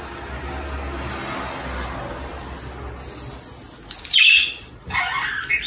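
French polishing rubber wiped in repeated strokes over a wooden panel, a soft swish about once a second. About four and a half seconds in there is a short, louder high chirp, followed by a few brief gliding squeaks.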